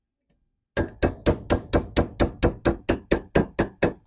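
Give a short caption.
Hammer tapping a steel punch to drive the inner wheel bearing and seal out of a Land Cruiser 100 series / LX470 wheel hub.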